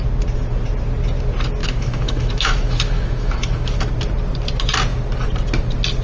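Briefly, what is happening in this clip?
Scattered small clicks and taps of plastic and metal parts as a laptop's motherboard and components are pressed and fitted back into its chassis.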